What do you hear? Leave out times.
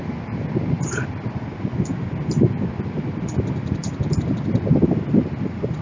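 Computer keyboard typing: irregular clicks and soft taps of keys, some sharp and some dull.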